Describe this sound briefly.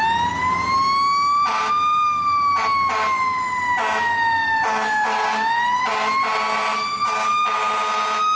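Fire truck (tower ladder) siren winding up and slowly coasting down in pitch, over and over, under the truck's engine.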